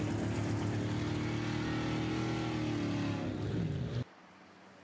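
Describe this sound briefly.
Pickup truck engine revving hard while driving through mud.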